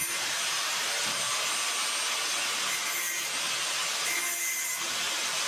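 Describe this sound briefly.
Handheld angle grinder running and cutting metal tubing, a steady harsh hiss with a few knocks along the way.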